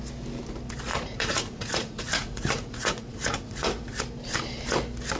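A deck of tarot cards being shuffled by hand. From about a second in, the cards give short, regular strokes, about two or three a second.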